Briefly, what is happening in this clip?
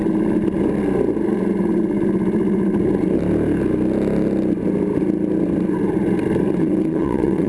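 Benelli TNT 125 motorcycle's single-cylinder engine running at fairly steady revs as the bike rides along, heard close up from the bike itself.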